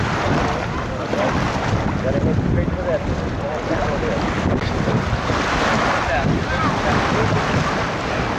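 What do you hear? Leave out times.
Small waves washing in on a sandy beach, mixed with wind buffeting the microphone.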